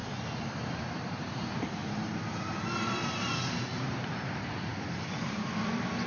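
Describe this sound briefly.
BETAFPV Air75 tiny whoop's small brushless motors whining, the pitch wavering up and down with the throttle, over a steady low rush of wind and road traffic.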